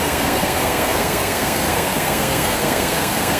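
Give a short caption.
River rapids rushing over rock shelves.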